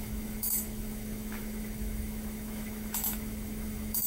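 Three short, faint clicks from a computer mouse or keyboard in use, about a second in, past three seconds and near the end, over a steady low electrical hum.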